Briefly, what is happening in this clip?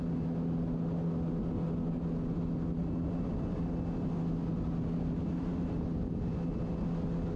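Kawasaki Ultra 310LX jet ski's supercharged four-cylinder engine running steadily at speed, a constant drone over the rush of wind and water.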